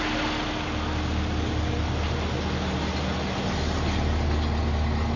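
Steady machine drone: a constant low hum with an even rush of noise above it, holding level throughout.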